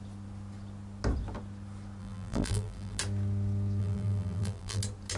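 Mains hum from a high-current supply, swelling louder whenever the clamp makes contact and heavy current flows through the flex, with several sharp metallic clicks and snaps as the clamp is pressed onto the plug pins.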